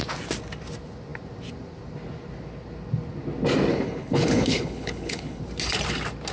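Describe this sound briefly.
Fireworks going off, with bangs like gunshots.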